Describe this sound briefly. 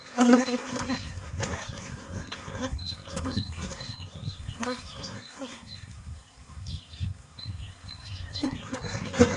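Honeybees buzzing over an open hive, with individual bees' hum rising and falling as they fly past the microphone. A few sharp clicks are heard over the buzz.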